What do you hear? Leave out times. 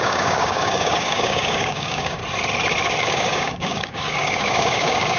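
Toy RC six-wheel monster truck's electric drive motors and gearboxes whining steadily as it tows a loaded trolley over paving stones.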